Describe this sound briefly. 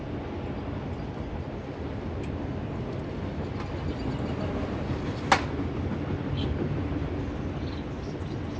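Train passing over a level crossing: a steady low rumble of the wheels and cars on the track.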